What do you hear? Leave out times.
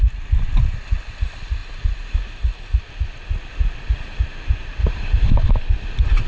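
Rapid, irregular low thumping and rumble of handling noise on a body-worn camera's microphone while a fish is fought on rod and spinning reel, with a few sharp clicks.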